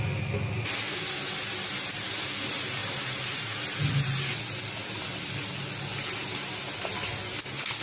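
A pot of moong dal boiling on a gas stove, giving a steady, even hiss of boiling water and flame. The hiss begins abruptly about half a second in.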